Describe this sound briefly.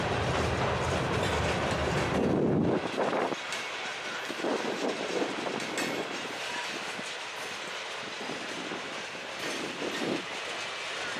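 Covered hopper cars and a tank car of a freight train rolling past at track side: a steady rumble of steel wheels on rail with clicking over the rail joints.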